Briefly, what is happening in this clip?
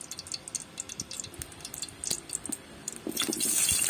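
Cooking oil in a hot karahi crackling and spitting, the pops growing denser.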